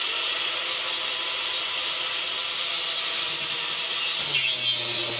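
A handheld power tool switched on abruptly and running loud and steady with a high whine. About four seconds in its pitch drops and a lower hum comes in.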